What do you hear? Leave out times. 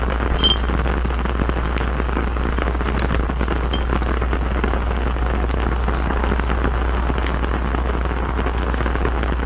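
Small glass jar being handled.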